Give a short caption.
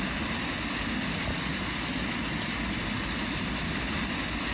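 Steady outdoor rushing noise of river water lapping and breaking against a rocky bank.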